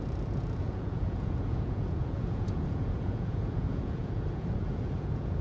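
Car driving at highway speed, heard from inside the cabin: a steady low rumble of tyres and engine.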